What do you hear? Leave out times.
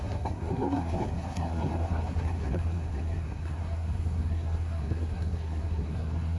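Caterpillar 289 compact track loader's diesel engine running steadily as the machine lowers its bucket and moves across gravel.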